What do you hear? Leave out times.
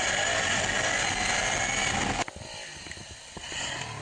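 ATV engines running as quads ride through a shallow river.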